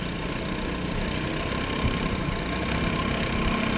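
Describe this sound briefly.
Racing kart's engine running as the kart laps a dirt oval, heard from on board the kart.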